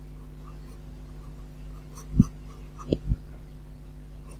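Graphite pencil scratching faintly on paper in quick shading strokes, with a few soft thumps about two and a half and three seconds in.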